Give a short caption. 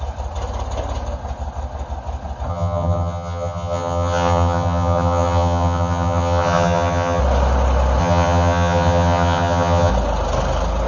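Ford backhoe loader's engine idling with a steady pulse.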